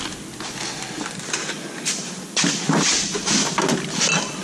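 Near-quiet room, then about halfway in a run of short knocks and clatters as a refrigerator door is pulled open and the bottles on its door shelves rattle.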